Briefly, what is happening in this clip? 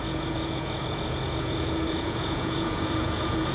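A diesel-hauled train approaching, growing steadily louder, with a steady hum and one held tone underneath.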